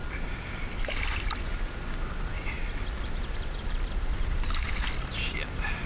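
Water splashing as a hooked bass thrashes at the surface and is handled at the waterline, in two bursts, about a second in and again about four and a half seconds in, over a steady low rumble.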